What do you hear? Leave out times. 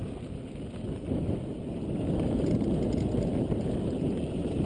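Wind rumbling on the microphone of a mountain bike racing downhill, with the tyres rolling over a dirt trail and a few knocks from the bike over bumps.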